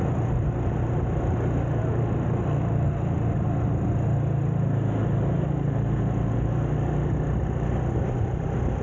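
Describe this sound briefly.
Motorcycle taxi's engine running steadily during a ride.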